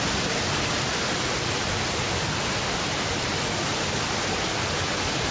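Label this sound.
rain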